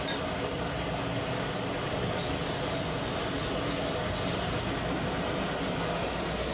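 Connecting rod honing machine running, its spinning mandrel and stone grinding inside the big end of a Molnar H-beam connecting rod held on it: a steady, even grinding noise as the bore is sized toward its final clearance.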